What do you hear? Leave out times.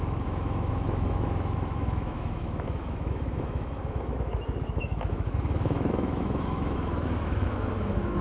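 Steady low engine and road rumble of a vehicle driving along a street.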